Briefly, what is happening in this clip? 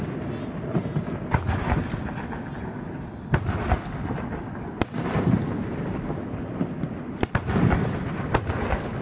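Aerial firework shells launching and bursting in quick succession.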